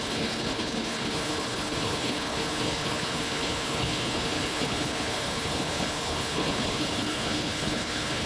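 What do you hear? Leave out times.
Gantry milling machine's spindle running and milling a large welded steel machine bed: a loud, steady machining noise with several steady tones that shift a few times.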